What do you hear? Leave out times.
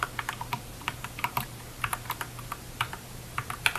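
Continuous fast typing on a backlit computer keyboard: a rapid run of key clicks with a few brief pauses, over a faint steady low hum.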